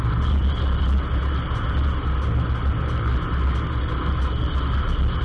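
Ride noise from a Yamaha automatic scooter cruising along a road: steady engine and tyre noise mixed with wind rushing over the camera microphone.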